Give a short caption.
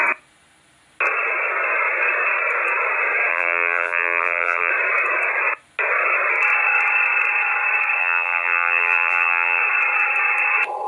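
Radio receiver static while scanning frequencies.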